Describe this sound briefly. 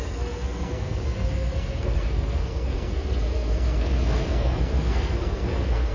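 Hankyu 7000 series electric train pulling out of the platform.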